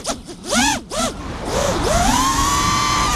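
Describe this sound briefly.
Brushless motors of a 5-inch FPV racing quadcopter (Lumenier RX2206 2350Kv motors on KISS 24A ESCs) whining on board.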